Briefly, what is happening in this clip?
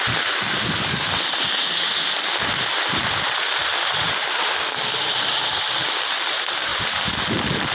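Steady hiss of heavy monsoon rain falling on a waterlogged road, with vehicles swishing past on the wet tarmac.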